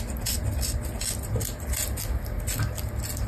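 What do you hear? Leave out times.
Kitchen scissors snipping through a dart fish's head: a series of faint, sharp clicks from the blades as they cut.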